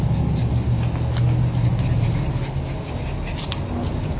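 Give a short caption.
Small shih tzu dogs playing, with a few short sharp noises over a steady low hum.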